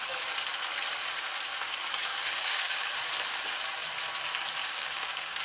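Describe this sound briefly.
Breadcrumb-coated dal and rice balls deep-frying in hot oil in a steel kadhai: a steady sizzle with fine crackling.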